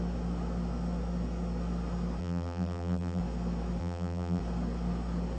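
Steady low hum with a faint hiss underneath: room background noise, even throughout.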